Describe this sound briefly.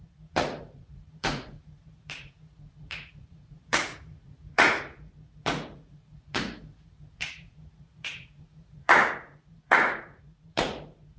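Body percussion by one person.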